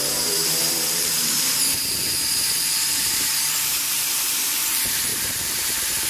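Electric angle grinder running with a steady whine, its abrasive disc grinding down the unthreaded shank of a steel valve-cover bolt clamped in a vise.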